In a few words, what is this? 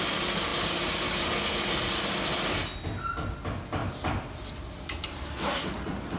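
power tool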